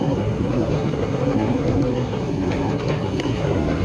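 A Class M4 (MLW MX-620) diesel-electric locomotive running along the line: a steady, loud, low rumble of the diesel engine and wheels on rail heard from the cab, with a few faint clicks of wheels over the track about three seconds in.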